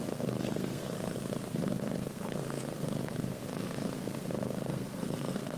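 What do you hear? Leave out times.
Cat purring, soft and steady without a break.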